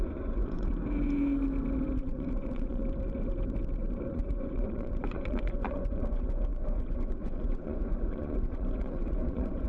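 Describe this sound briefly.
Steady wind rushing over a bicycle-mounted camera's microphone on a fast downhill run, mixed with the tyre rolling on asphalt.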